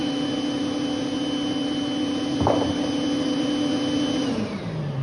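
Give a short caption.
A DeWalt compound miter saw runs and cuts through a spruce board.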